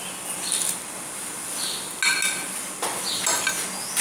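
Metal cutlery clinking against a ceramic plate as a vegetable tempura fritter is served onto it: two sharp, ringing clinks a little past two seconds in and another about a second later, with lighter taps before them.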